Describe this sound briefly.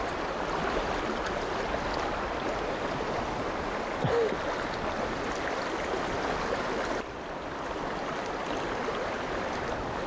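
River water running steadily.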